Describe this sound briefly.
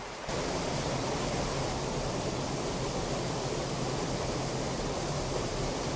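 Rushing stream in a narrow limestone cave passage, running high after heavy rain, a steady rush of water.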